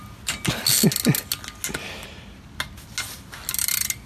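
Ratcheting screwdriver turning a thread tap in a drilled hole in a thin metal thermos, its ratchet clicking in quick bursts as the handle is swung back and forth. A fast run of clicks comes near the end.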